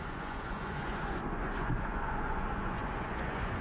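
Steady road traffic noise heard from inside a car, an even rush with no distinct events.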